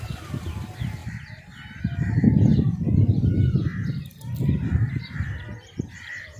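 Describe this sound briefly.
Birds calling several times, with crow-like caws, over a gusty low rumble of wind buffeting the microphone.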